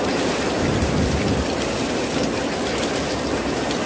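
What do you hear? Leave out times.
Heavy rain falling steadily on leaves and foliage, a dense even hiss.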